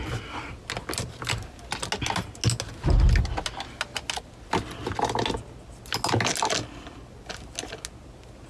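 Plastic makeup palettes and compacts clicking and clattering as they are handled and sorted through: a run of irregular small clicks, with a duller bump about two and a half seconds in.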